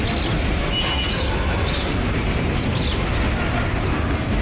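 Goods train of open-top freight wagons rolling past, a steady rumble of wheels on rail.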